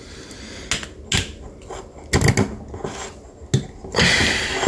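Several sharp clicks and taps, then a short scraping rub about four seconds in, as a wrist pin is worked by hand into a chainsaw piston and connecting rod, past thrust washers held by a rolled piece of plastic.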